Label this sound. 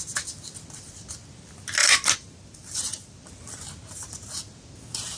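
paper punch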